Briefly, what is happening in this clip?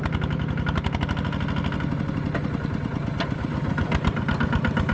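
Two-wheel walking tractor's single-cylinder diesel engine running under load while it drags a loaded trailer through deep mud.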